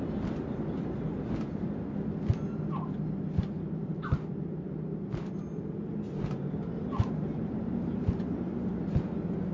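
Sound-designed bird flight: a steady rush of wind with a wing flap about once a second.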